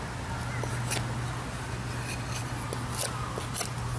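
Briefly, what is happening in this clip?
Bark River Bravo 1.5 knife blade shaving and scraping a wooden hearth board for a bow-drill set.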